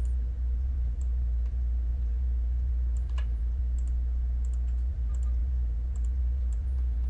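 A handful of faint, scattered computer mouse clicks over a steady low hum.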